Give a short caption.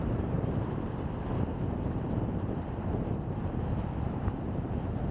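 Car driving at road speed: a steady low rumble of tyre and road noise.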